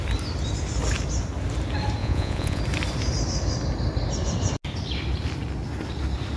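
Small songbirds chirping and singing in the trees after rain, short high calls over a steady low outdoor rumble. The sound drops out for an instant about two-thirds of the way through.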